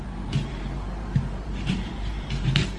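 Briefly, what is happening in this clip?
Kitchen knife cutting broccoli florets from the head.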